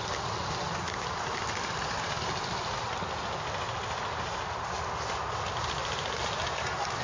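Footsteps and rustling through dry leaf litter as the camera-wearer moves, over a steady low rumble on the microphone, with scattered sharp clicks throughout.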